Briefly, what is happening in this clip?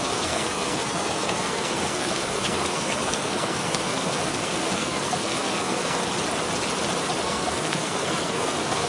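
Steady rain sound, an even hiss of falling rain that does not change.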